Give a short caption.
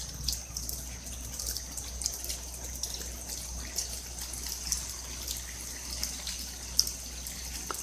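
Rain falling and dripping during a thunderstorm: a faint steady wash with many small, scattered drip ticks.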